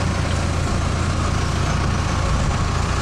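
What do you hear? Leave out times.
A 4x4's engine running steadily at low revs on an off-road slope, with no revving or bangs.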